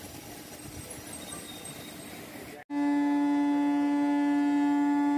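Rumble of a moving train, then after a momentary break a train horn sounds one long, loud, steady blast lasting nearly three seconds and cutting off sharply just before the end.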